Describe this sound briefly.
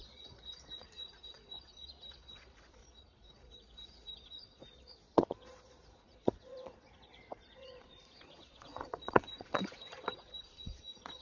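Field stones knocking and scraping together as they are lifted by hand out of a pond's rock-lined bank.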